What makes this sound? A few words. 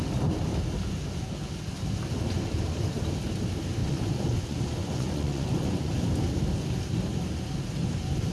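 thunder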